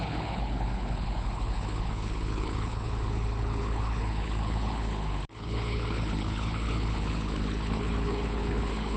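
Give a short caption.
Diesel tractor engines running steadily while the tractors work through deep mud.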